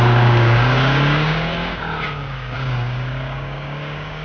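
Car engine accelerating away: the pitch rises for about two seconds, drops at a gear change, then climbs again as the sound fades into the distance.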